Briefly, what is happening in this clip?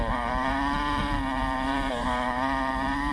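A 125cc Chinese four-stroke dirt bike engine, its pitch constantly rising and falling as the throttle is worked through the trail.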